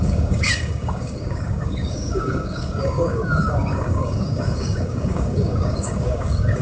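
Small dog wading in shallow lake water, with a short sharp splash about half a second in, over a low wind rumble and faint bird chirps.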